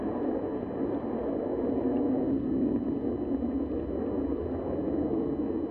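Distant Sukhoi Su-30 fighter's twin turbofan engines as it manoeuvres overhead: a steady, loud rumble that swells slightly around the middle.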